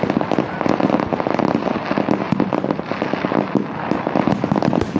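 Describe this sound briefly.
Fireworks display going off in a dense barrage: many sharp bangs in quick succession over a steady noisy background, without any pause.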